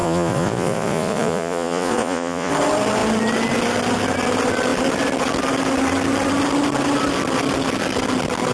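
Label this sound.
motorcycle engine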